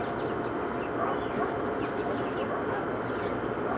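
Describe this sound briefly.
Birds chirping many times over a steady rushing noise.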